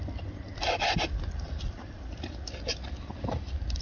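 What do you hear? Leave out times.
Domestic chickens clucking faintly.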